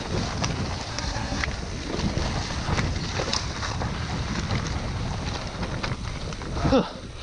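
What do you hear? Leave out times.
Mountain bike ridden along a muddy, leaf-covered woodland trail: steady wind noise on the camera microphone over the rumble of tyres on the dirt, with a few brief knocks from the bike.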